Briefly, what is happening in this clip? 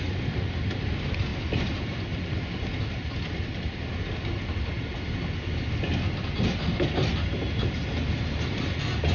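Freight train wagons rolling steadily past: a continuous low rumble of steel wheels on rail, with irregular clacks and clicks as wheels cross the track joints.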